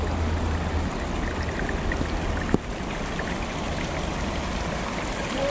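Steady rush of a small rocky woodland stream, water running and trickling over stones and roots, with a single sharp click about halfway through.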